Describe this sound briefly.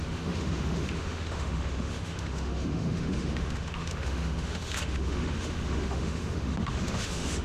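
Sea kayak on the move: water splashing and lapping around the hull and paddle, over a steady low wind rumble on the microphone.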